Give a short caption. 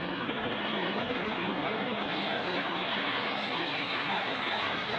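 B-52 Stratofortress's eight jet engines at high power as the bomber rolls down the runway on its takeoff run.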